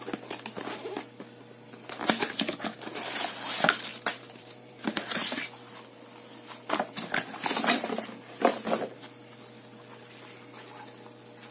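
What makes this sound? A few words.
plastic bag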